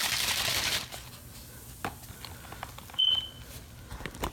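A capped plastic bottle of vinegar and baking soda, hard with gas pressure from the reaction, shaken vigorously for about a second: rapid sloshing and rattling of the liquid inside. About three seconds in, one sharp tap with a brief high ring as the rigid bottle is set down on concrete.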